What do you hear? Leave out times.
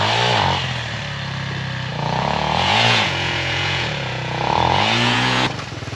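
Dirt bike engines: one runs steadily close by while the revs rise and fall several times, as an enduro motorcycle is ridden through the forest toward the camera.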